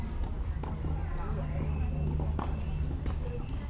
lawn-tennis - Köln, lawn-tennis
several courts at "Tennis Club Lese Grün-Weiß" Cologne, evening, may 29, 2008. - project: "hasenbrot - a private sound diary"